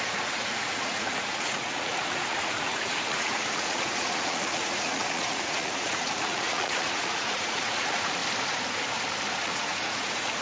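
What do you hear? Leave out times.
Rain-swollen water rushing steadily down a pond's overflow spillway channel, pouring out from under a culvert after heavy rain.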